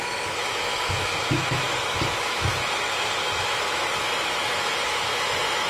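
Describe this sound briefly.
Hot air rework gun blowing a steady rush of hot air onto a phone logic board to desolder a plastic battery connector.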